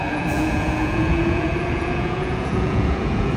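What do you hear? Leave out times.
Seoul Subway Line 7 electric train pulling out of the station: a motor whine of several tones rises in pitch as it gathers speed, over a steady rumble of wheels on the rails.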